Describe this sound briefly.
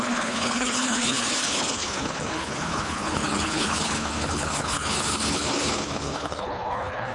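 Several Piaggio Ape three-wheelers racing up the road one after another, their small engines revving high. The engine note rises and falls in pitch several times as the vehicles come by.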